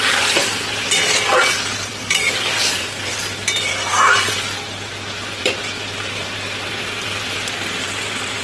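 Spatula stirring and scraping taro and potato curry in a kadai over a steady sizzle from the freshly watered curry. The stirring strokes stop about five seconds in, leaving only the low sizzle of the curry simmering.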